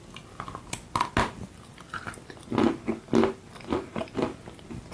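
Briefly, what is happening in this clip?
Close-miked biting and chewing of a chunk of white chalk dipped in chocolate paste: a steady run of small crunches.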